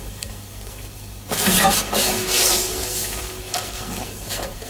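Acoustic guitar being lifted off and handled: a burst of rustling of strap and clothing about one and a half seconds in, then a faint note ringing on and a few light knocks.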